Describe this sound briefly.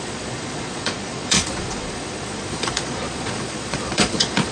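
Small Phillips screwdriver undoing a laptop heatsink's four retaining screws: scattered light clicks and ticks.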